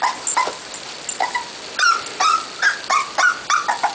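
Corgi puppy whining in a string of short, high-pitched whimpers that come faster in the second half, as it hesitates to step down the stairs.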